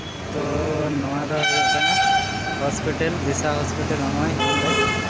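Vehicle horns sounding twice in road traffic, each a steady blast held about a second: the first, and loudest, about one and a half seconds in, the second near the end.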